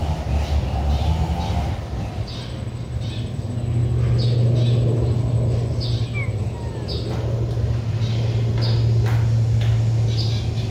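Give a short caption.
A steady low rumble, with small birds chirping in many short, repeated calls over it.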